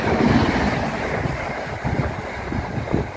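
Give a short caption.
Southern electric multiple-unit train running through the station.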